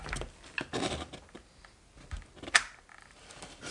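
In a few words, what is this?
glue gun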